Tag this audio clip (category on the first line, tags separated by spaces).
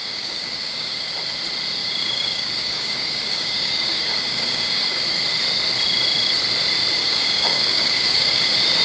Soundscapes > Nature
birds crickets field-recording nature rain thunder wind